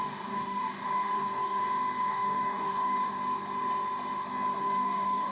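Nespresso Vertuo coffee machine running with a steady whirring whine.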